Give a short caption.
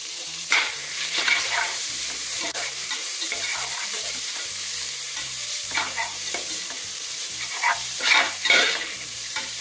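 Onions frying in hot oil in a metal pot: a steady sizzle, with a metal spatula scraping and clinking against the pot as they are stirred.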